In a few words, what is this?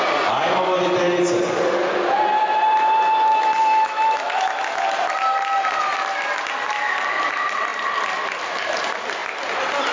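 applause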